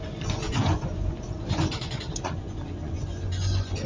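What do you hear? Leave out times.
Interior of a moving Scania OmniCity city bus: the engine runs with a steady low drone, with scattered rattles and knocks from the body.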